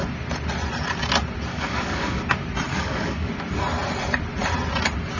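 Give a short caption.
Short, irregular strokes of a hand tool scraping and rubbing along the edge of a poplar wood frame.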